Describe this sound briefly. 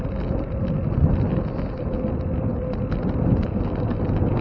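Wind buffeting the microphone of a camera on a moving bicycle, in uneven low swells, with a faint steady hum underneath.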